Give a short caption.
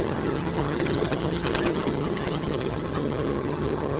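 Ride-on miniature railway train running along its narrow-gauge track: a steady rumble of the wheels on the rails, with a faint clickety-clack.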